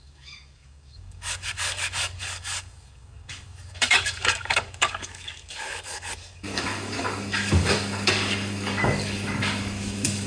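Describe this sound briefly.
Hands scrubbing in a metal bowl at a sink.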